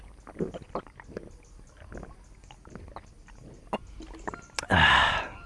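A person drinking water in gulps, a string of small swallowing clicks, then about five seconds in a loud, short breath out after the swig.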